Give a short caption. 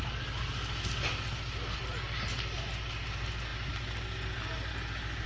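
Steady low hum of a large indoor arena's room noise, with indistinct background voices and a few faint sharp knocks.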